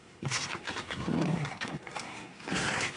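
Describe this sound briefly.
Takeaway food packaging being handled and opened: rustling, with scattered light knocks and clicks.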